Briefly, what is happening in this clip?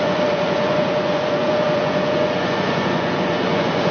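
Steady drone of a river boat under way: engine noise mixed with rushing air, carrying a faint, steady whine.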